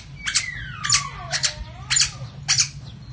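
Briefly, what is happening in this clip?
Otters calling: about ten short, sharp, high-pitched chirps at irregular intervals.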